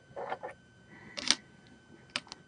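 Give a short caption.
Small plastic Lego pieces being handled and lifted off a plate: a few faint, scattered clicks and knocks.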